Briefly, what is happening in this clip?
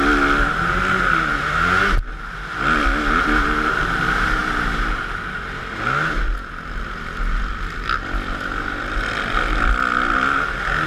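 Motocross bike engine heard from the rider's helmet camera, revving hard and easing off again and again as it shifts through the gears around the track, so the pitch keeps rising and falling.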